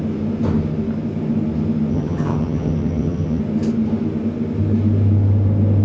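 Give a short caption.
Schindler hydraulic elevator's pump motor running with a steady low hum as the car rises.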